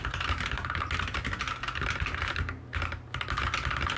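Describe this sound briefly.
Fast, continuous touch-typing on a ZSA Moonlander split mechanical keyboard with Kailh Box Black linear switches, one half lubed and the other unlubed, a dense stream of keystroke clacks with a few short pauses. A deep bass boom from the desk resonates under the keystrokes.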